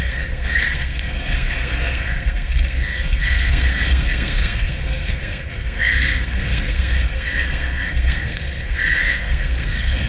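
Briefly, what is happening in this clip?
Wind buffeting the microphone of a rider on a cantering horse, with hoofbeats on turf and the irregular rattle and creak of tack.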